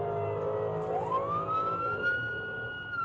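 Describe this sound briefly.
Police car siren wailing, heard from inside the moving patrol car.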